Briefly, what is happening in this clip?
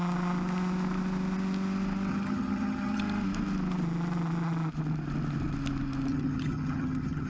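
Onboard sound of a single-seater race car's engine running hard.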